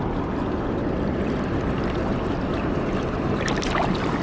near by dam heavily disturbs waters of river drava
9 May 2014, ~19:00